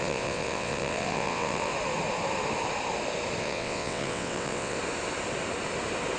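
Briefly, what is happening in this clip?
Jetboil Zip canister gas stove burning under its cup, a steady rushing hiss as the water heats towards the boil.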